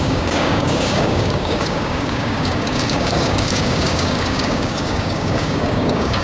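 Strong gusty desert wind buffeting the microphone: a steady low rumble that surges in a louder gust about half a second in, with scattered faint ticks through it.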